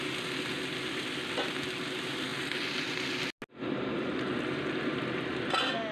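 Seaweed sizzling and bubbling in garlic oil and sauce in a nonstick frying pan while a wooden spatula stirs it. The sizzle cuts out for an instant about three and a half seconds in, then resumes.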